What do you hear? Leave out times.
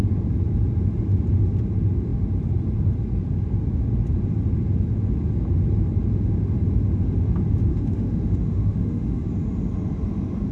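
Steady low rumble of a Boeing 737 on final approach, heard inside the cabin: the engines and the rush of air over the airframe.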